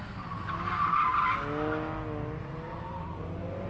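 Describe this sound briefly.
Car engine revving up and down, heard from inside the open cockpit of a roadster.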